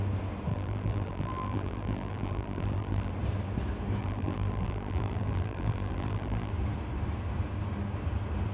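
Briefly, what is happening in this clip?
A BNSF coal train's hopper cars rolling past with a steady rumble, steel wheels clicking over the rail joints.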